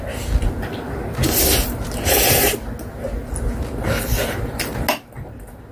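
A person slurping and chewing instant stir-fried ramen noodles, with two loud slurps about a second and a half and two and a half seconds in and smaller mouth sounds after. A single sharp click about five seconds in.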